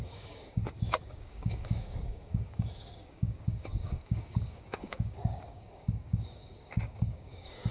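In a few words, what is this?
footsteps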